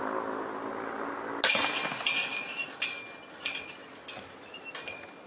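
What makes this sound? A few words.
disc golf basket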